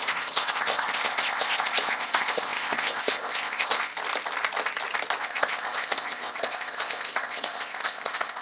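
Audience applauding: many people clapping together at an even level that thins out a little near the end.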